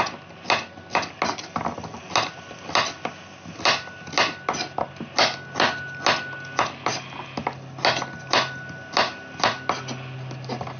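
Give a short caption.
Kitchen knife chopping carrots on a wooden cutting board.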